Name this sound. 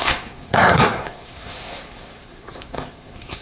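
piping bag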